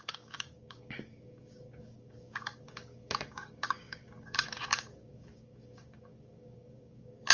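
Dial of a combination padlock being turned by hand: a run of small irregular clicks and ticks, with one sharper, louder click near the end.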